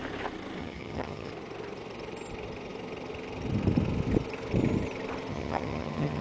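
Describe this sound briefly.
Vehicle engine running steadily as a small van drives up a dirt road and past.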